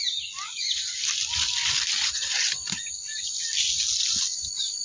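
Small birds chirping and twittering, many short calls gliding up and down in pitch, with a few sharp clicks among them.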